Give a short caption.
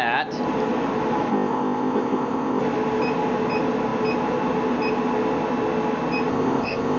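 Steady machine drone of a CO2 laser engraver setup running a test burn, dominated by the water chiller, which is kind of loud, with the air assist and exhaust fan.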